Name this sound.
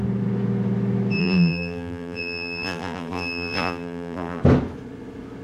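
microwave oven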